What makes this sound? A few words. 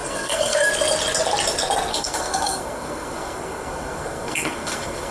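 pouring water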